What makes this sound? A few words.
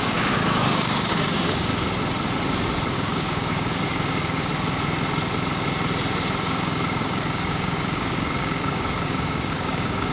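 motorcycle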